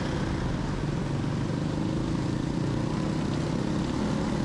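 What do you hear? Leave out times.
Riding sound from a Honda Wave 100 underbone motorcycle: its small single-cylinder four-stroke engine running, with its pitch rising and falling, under a steady rush of wind and road noise.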